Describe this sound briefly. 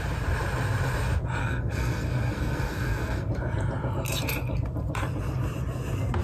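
A person chewing a mouthful of beef tips and pasta, faint mouth and breathing noises over a low steady hum.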